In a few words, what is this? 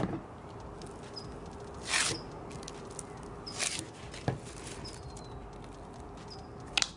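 slime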